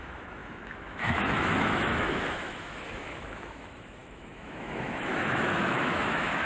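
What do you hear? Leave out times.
Sea surf washing up over sand as small waves break.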